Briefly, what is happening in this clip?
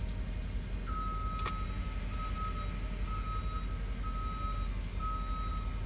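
Steady low rumble of engines running.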